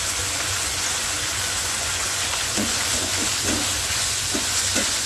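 Chicken pieces sizzling steadily as they fry in a pan, with a few short clicks of stirring in the second half.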